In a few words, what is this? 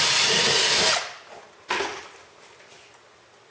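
cordless drill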